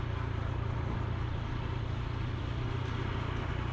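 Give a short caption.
Honda Super Cub C125's single-cylinder engine and exhaust running while riding, under rushing road and wind noise.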